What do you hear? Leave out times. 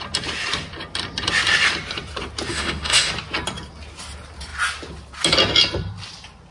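Hand-and-tool handling noise from working an old sway bar end link loose: scattered metal clicks, scrapes and rubbing.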